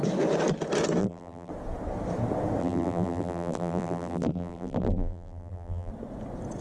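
Rumbling noise from walking with a head-strapped GoPro Hero 5 Black, with a burst of crackles about half a second in and two sharp knocks around four and a half seconds in.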